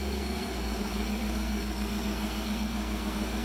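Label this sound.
car engine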